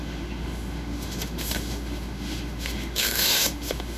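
Paper rustling as a greeting card is handled, with a few light ticks and one short, louder rustle about three seconds in.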